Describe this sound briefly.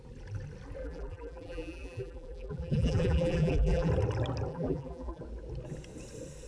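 Scuba regulator breathing underwater.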